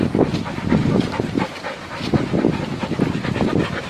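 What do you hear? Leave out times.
Dogs panting hard close by, a quick, irregular run of breaths.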